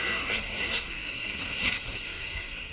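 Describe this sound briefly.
Dirt bike engine running hard through a race, its note repeatedly rising and falling as the throttle is worked.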